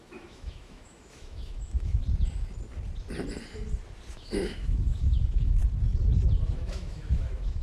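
A man coughs once between two spoken words, over an uneven low rumble that builds through the second half.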